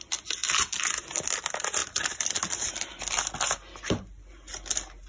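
Clear plastic sleeve of a sticker kit crinkling as it is opened and the paper sticker sheets are slid out: a rapid run of crackles, with one sharp click about three and a half seconds in.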